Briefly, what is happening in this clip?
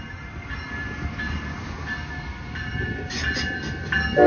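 Amtrak ACS-64 electric locomotive and its coaches passing close by, wheels clicking at an even rhythm as the rolling noise builds.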